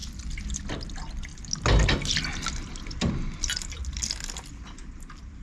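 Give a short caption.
Water dripping from drained-down boiler pipework into a plastic tray, with clicks and knocks from hands working the fittings.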